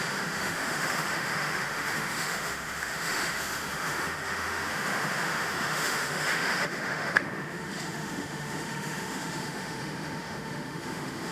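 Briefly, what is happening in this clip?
Steady rushing hiss of a fire hose stream spraying water.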